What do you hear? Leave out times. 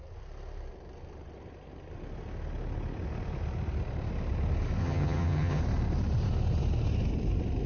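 Mitsubishi Pajero 4's 4M41 3.2-litre turbodiesel running as the SUV crawls through deep snow, growing steadily louder as it comes close, with its tyres pushing through the snow.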